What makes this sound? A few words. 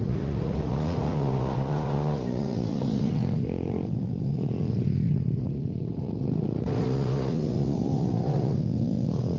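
pit bike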